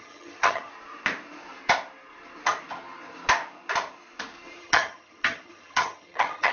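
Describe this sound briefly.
Hands and forearms striking the wooden arms of a wing chun wooden dummy (mook jong): a quick, uneven run of sharp wooden knocks, about fourteen, some coming in fast pairs.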